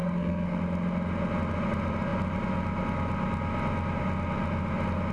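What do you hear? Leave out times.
Guimbal Cabri G2 helicopter in steady flight, heard inside the cabin: its four-cylinder Lycoming piston engine and rotor running as an even, loud, low hum.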